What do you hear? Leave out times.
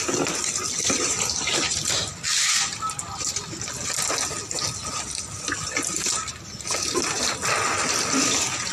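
Liquid fertilizer being poured from a container onto the soil of potted plants: an uneven splashing and trickling.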